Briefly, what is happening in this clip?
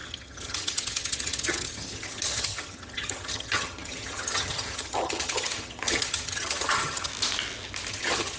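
Glossy slime mixed with foam beads being squeezed and kneaded by hand: wet squishing with irregular sticky crackles and sharp pops.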